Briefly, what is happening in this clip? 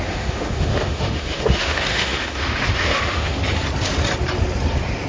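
Wind buffeting the microphone: an uneven low rumble, with faint scattered clicks.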